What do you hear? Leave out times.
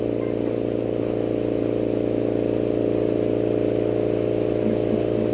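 Steady mechanical hum of several fixed tones, like running studio equipment.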